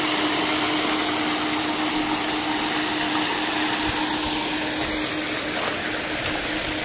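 Paddlewheel aerators running on a shrimp pond: a steady hiss of churning water under a steady mechanical hum that fades near the end.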